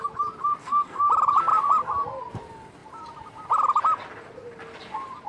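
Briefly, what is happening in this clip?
Zebra dove (perkutut) cooing.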